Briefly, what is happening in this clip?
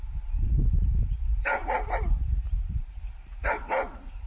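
A dog barking in short, separate barks.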